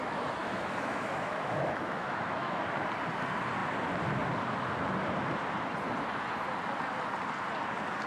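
Steady, loud jet noise from an F-35 fighter's single afterburning turbofan engine as it flies overhead, a continuous rumbling rush with no breaks.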